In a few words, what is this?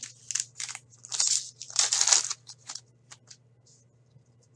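card pack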